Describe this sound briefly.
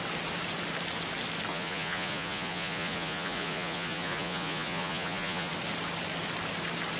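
Hushed swimming-pool hall ambience: a steady hiss with a faint low hum underneath.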